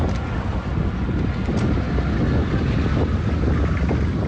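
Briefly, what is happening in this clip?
Steady wind noise buffeting the microphone of a camera mounted on a road bicycle riding at about 10 mph, heaviest in the low rumble.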